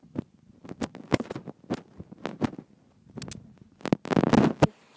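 Footsteps on wood chips and dry grass, about two steps a second, with knocks and rubbing from the hand-held iPad against its microphone; a loud half-second burst of rubbing comes about four seconds in.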